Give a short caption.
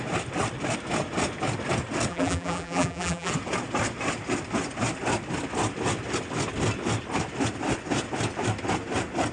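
Jaw crusher running and crushing rock blocks between its ribbed jaw plates.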